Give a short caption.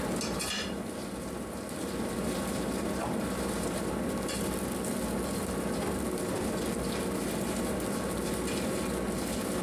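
A metal fork stirring and scraping rice and peas in a saucepan, over a steady sizzle of the rice cooking down in coconut milk. There are a few sharp clinks of the fork against the pot.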